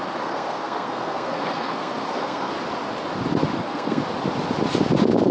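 Steady wind noise on the microphone with leaves rustling. From about three and a half seconds in, a rapid crackling rattle sets in and grows loud near the end.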